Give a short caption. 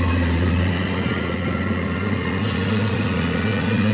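Diesel engine of a LiuGong wheel loader working a gravel pile.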